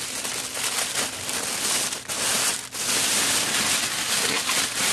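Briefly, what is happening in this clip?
Clear plastic shrink-wrap bag crinkling and crackling continuously as it is pulled up around a gift basket.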